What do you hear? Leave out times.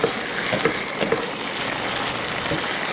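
Thick sweet Coca-Cola sauce with tilapia fillets sizzling and bubbling in a nonstick frying pan, while a nylon spatula stirs through it, with scattered light taps and scrapes against the pan.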